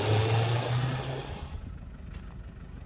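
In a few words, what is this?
tractor engine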